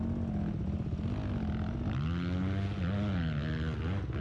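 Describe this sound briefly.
Enduro dirt bike engines.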